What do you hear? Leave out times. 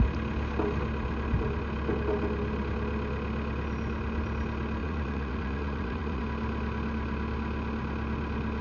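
JCB 212S backhoe loader's Perkins diesel engine running steadily at low speed.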